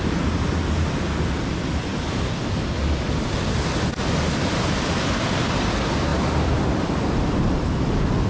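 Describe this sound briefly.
Sea surf washing up the sand and breaking against rocks, swelling and easing as each wave comes in, with wind rumbling on the microphone.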